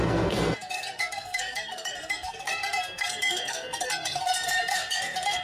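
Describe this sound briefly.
Many cowbells clanging and ringing unevenly on a herd of walking cows.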